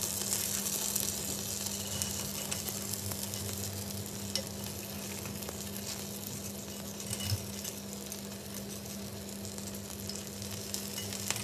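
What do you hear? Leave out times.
Egg and cheese paniyaram sizzling in hot oil in a cast-iron paniyaram pan, with occasional clicks and scrapes of a metal spoon turning them in the wells. A steady low hum runs underneath.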